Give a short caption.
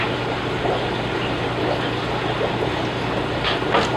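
Aquarium gravel vacuum siphoning water from a tank into a bucket.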